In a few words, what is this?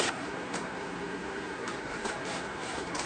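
cardboard box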